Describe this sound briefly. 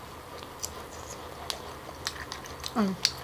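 A person biting and chewing steamed Korean abalone: scattered short clicks and mouth sounds.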